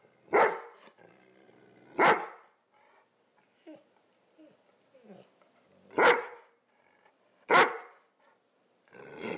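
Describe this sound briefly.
Greater Swiss Mountain Dog barking.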